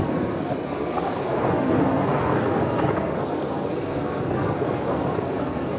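Motorbike riding along, its engine running under the steady rush of wind over the microphone.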